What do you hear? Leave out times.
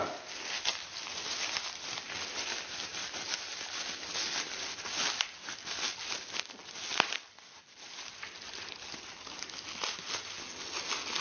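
Plastic bubble wrap crinkling and tearing as hands pull it apart and peel it off, in irregular spells with a few short pauses.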